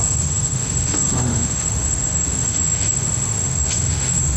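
Steady high-pitched drone of insects, with a low rumble underneath and two short vocal calls, one at the start and one about a second in.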